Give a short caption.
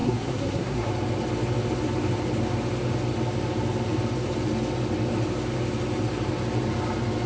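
Wood lathe running steadily with a constant motor hum, spinning a resin pen blank with nothing cutting or touching it.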